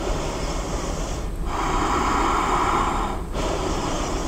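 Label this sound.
breathing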